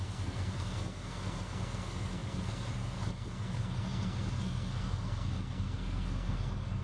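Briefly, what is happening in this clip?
Chevrolet 454 big-block V8 idling steadily.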